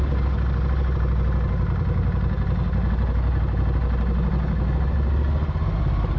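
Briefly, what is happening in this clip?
Motorcycle engine running steadily at low speed while riding on a dirt track, a continuous low pulsing drone with no revving.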